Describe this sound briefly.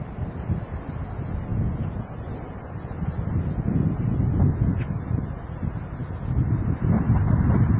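Space Shuttle Discovery's solid rocket boosters and main engines heard from far off during ascent: a low, uneven rumble that swells and fades, with a few faint crackles.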